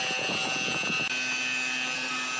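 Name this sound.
mortiser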